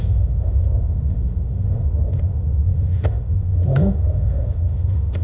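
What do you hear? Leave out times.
Scattered sharp plastic clicks and knocks as a Work Sharp knife sharpener's housing and angle guide are handled and fitted, over a steady low rumble.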